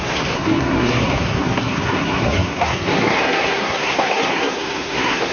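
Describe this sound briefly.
Pool water splashing and churning around a swimmer in a mermaid tail, arms sweeping through the surface. It is a steady wash of water noise with no single loud splash.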